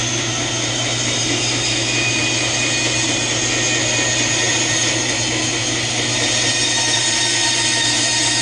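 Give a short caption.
WEN 10-inch bandsaw with a 3.5 amp motor running steadily, its blade cutting a sliver off a block of wood: a constant motor hum under the rasp of the cut.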